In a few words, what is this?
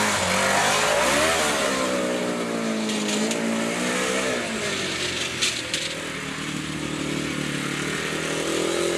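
motorcycle engine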